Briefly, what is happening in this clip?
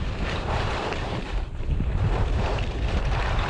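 Wind buffeting the camera's microphone at skiing speed, a loud gusty rumble, with the hiss and scrape of skis carving on groomed snow.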